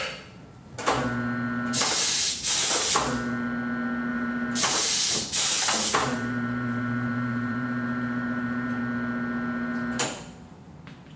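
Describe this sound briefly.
Corghi A9220TI tyre changer working a wheel: several short hisses of compressed air as its pneumatic bead-pressing helper arm moves.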